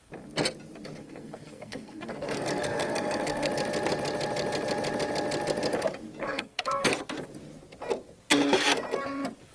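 Baby Lock Destiny sewing machine stitching a seam through pieces of quilting cotton. It comes up to speed about two and a half seconds in, runs at a steady fast stitch for about four seconds, then stops. A few short whirs and clicks follow.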